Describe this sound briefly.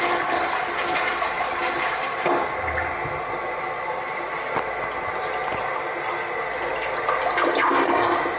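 American Standard Plebe toilet flushing.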